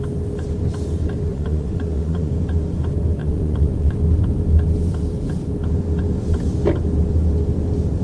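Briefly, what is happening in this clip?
Cabin noise inside a 2024 Lexus RX350h hybrid SUV moving slowly: a steady low rumble of tyres and drivetrain with a faint steady hum.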